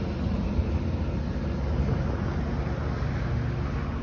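Small propeller plane's engines running steadily on an airstrip, a continuous low drone mixed with rushing noise.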